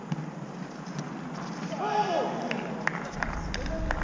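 Football players on an outdoor pitch: one player's shout about two seconds in, followed by a quick run of sharp taps from running feet and the ball.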